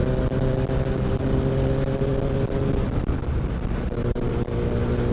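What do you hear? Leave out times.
Sport motorcycle engine, the rider's Yamaha R6, pulling at speed.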